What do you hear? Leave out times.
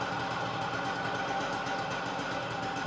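Stihl TS500i cut-off saw's fuel-injected two-stroke engine running steadily.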